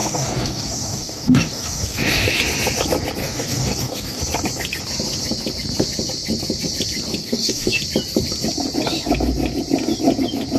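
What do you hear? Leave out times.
Long-handled ladle stirring a pot of simmering nettle curry, scraping and knocking against the aluminium pot.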